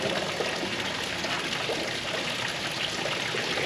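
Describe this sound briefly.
A ferrocerium rod scraped along a wooden feather stick to throw sparks into its curls.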